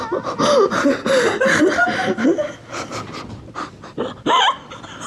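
A woman laughing through tears in breathy, panting gasps, with a loud, high-pitched squealing laugh about four and a half seconds in.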